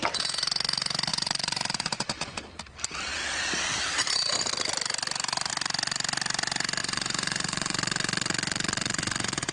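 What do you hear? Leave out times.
Handheld jackhammer pounding into rocky ground to dig footing holes, running in long steady stretches and stopping briefly several times.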